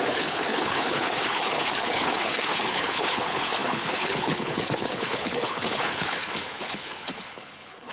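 A team of horses pulling a stagecoach, their hooves clip-clopping quickly on the street, dying away near the end as the coach pulls up.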